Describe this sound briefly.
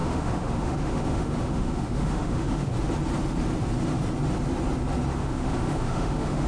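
Road noise of a moving car heard from inside the cabin: a steady low rumble of engine and tyres on asphalt.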